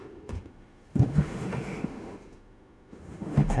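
A cardboard memorabilia box being handled on a desk: a sharp knock, then about a second of cardboard scraping and rubbing, with a few lighter knocks just before the end.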